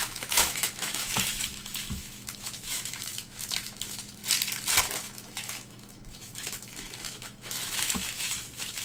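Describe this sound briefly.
Trading-card pack wrappers crinkling and tearing as packs are opened by hand, an irregular run of crackles, over a faint steady low hum.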